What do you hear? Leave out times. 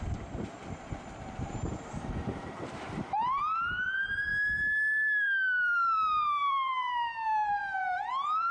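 Fire engine sirens wailing in slow rise-and-fall sweeps.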